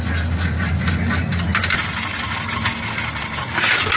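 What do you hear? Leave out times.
Toothbrush scrubbing a plastic power-drill housing in a tray of water, with splashing, pouring and dripping water and irregular clicks and knocks of the part being handled.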